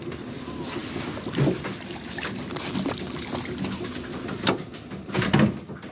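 A hooked cabrilla (small sea bass) being reeled up beside the boat and lifted out of the water: sharp splashes and knocks over a steady rush of wind and water, the loudest near the end as the fish comes out.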